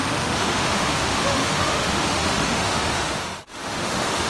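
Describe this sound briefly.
Rushing water of a rocky river cascade, a steady hiss.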